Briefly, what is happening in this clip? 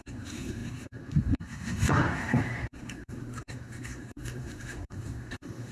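Kitchen knife cutting and scraping squash and zucchini on a bamboo cutting board: irregular sharp knocks of the blade on the board.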